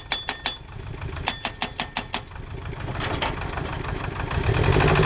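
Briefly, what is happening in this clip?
Hydraulic guardrail pile driver hammering a steel guardrail post into the ground in rapid continuous blows.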